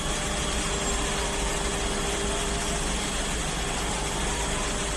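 Fire engine's diesel engine idling steadily: a low, even hum with a hiss over it.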